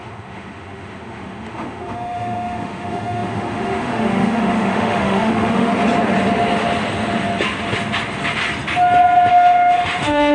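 A WAG-9HC electric locomotive hauling a BCNA covered-wagon freight train passes close by, its running noise and wheel clatter growing louder over the first half. Near the end a train horn sounds twice: a higher note of about a second, then a lower, chord-like note.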